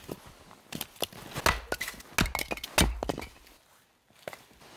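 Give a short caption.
Hatchet chopping and splitting firewood: a few light knocks.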